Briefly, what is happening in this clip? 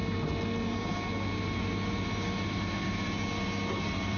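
Excavator's diesel engine running steadily under hydraulic load while the quick coupler curls in and lifts the bucket, heard from inside the cab.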